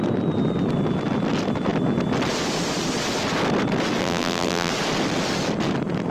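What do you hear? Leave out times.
Wind rushing over the microphone of a phone mounted on a model Cessna, over the model's running motor.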